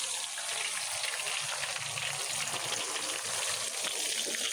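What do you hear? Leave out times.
Banana fritters sizzling steadily in hot frying oil in a wok.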